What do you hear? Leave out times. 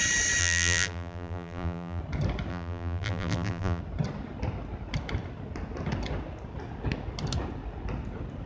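Canon Autoboy Epo compact film camera's built-in motor cycling: a quick run of clicks and whirring.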